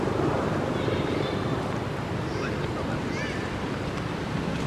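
Steady outdoor rushing noise, like wind on the microphone, with a few faint, short high chirps about halfway through.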